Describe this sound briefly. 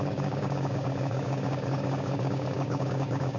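Superstock pulling tractor's diesel engine idling at a steady pitch, heard close from on board.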